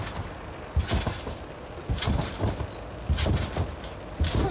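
Thumps of a child landing and rebounding on a netted backyard trampoline mat, about once a second.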